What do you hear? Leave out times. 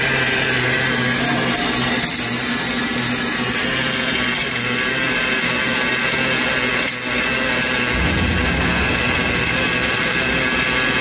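Automatic wire-fed arc welding machine laying a circumferential deep-groove weld where the rod eye meets a rotating hydraulic cylinder rod: the welding arc runs steadily over the hum of the machine.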